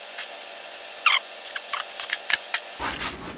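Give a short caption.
Ratchet wrench on the crankshaft pulley bolt clicking in irregular runs, with a few louder knocks, as a BMW N54 engine is turned over by hand to pull a new timing chain through.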